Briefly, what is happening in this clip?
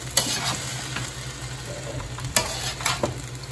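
A metal spatula stirring and turning fried rice in a wok over a gas flame, the rice frying steadily, with a few louder scrapes of the spatula against the pan.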